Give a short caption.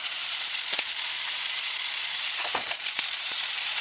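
Bean sprouts sizzling steadily as they stir-fry in oil in a frying pan, with scattered clicks and knocks as they are stirred.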